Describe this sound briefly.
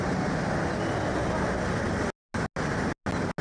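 Motorcycle and auto-rickshaw traffic driving through floodwater on a road: steady engine hum under a continuous wash of splashing water.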